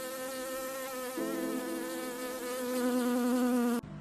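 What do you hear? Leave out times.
Paper wasps buzzing.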